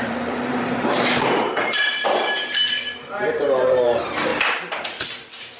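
Glass smashing twice, once about a second in and again near the end, each crash followed by ringing and tinkling fragments. Voices are heard between the crashes.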